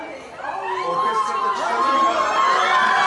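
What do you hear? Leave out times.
A crowd of fans cheering and screaming, many high voices overlapping.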